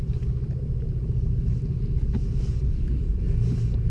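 Boat engine running steadily, a low drone with a hum that grows stronger near the end. A single click about two and a half seconds in.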